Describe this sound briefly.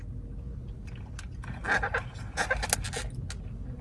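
Sipping a cold brew coffee through a plastic straw.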